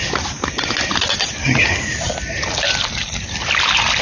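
Water poured from a stainless steel bottle into a collapsible silicone dog bowl, splashing and trickling. Scattered clicks and taps come from the bottle and its screw cap being handled.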